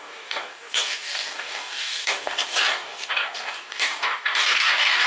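Clear plastic protective film being peeled off a new laptop LCD panel: a run of irregular crackles and crinkles, densest and loudest near the end.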